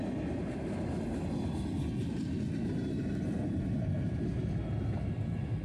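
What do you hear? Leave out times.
Freight train cars, centerbeam flatcars and boxcars, rolling past close by: a loud, steady noise of steel wheels running on the rails.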